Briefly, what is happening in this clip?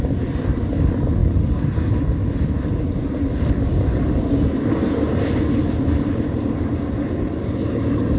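Light helicopter flying low overhead, its rotor beat and engine sound running steadily.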